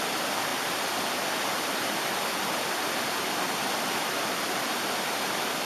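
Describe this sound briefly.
River water rushing steadily over a small cascade.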